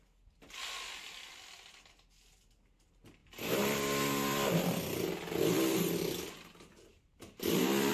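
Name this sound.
rotary hammer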